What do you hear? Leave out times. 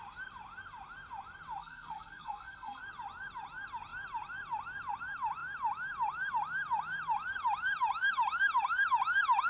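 Fire engine siren on a fast, rapidly repeating rise-and-fall yelp, growing louder as the truck approaches.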